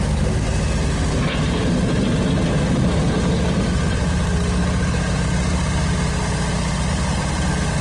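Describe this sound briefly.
2005 New Holland LS190.B skid steer loader's diesel engine running steadily as the machine drives along, its pitch dipping and recovering a few times.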